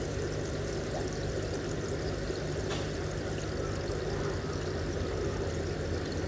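Steady trickle of running water over a low, even hum, with a faint click about three seconds in.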